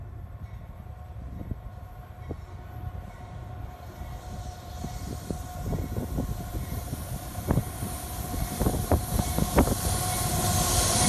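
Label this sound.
freight train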